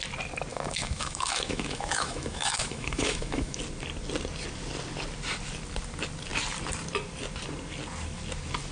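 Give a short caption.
Close-miked chewing of pizza: wet mouth clicks and soft crunches at irregular intervals.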